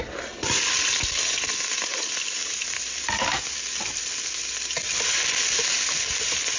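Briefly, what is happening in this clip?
Diced onion sizzling in hot fat in a stainless steel stockpot, stirred with a wooden spoon that knocks against the pot now and then.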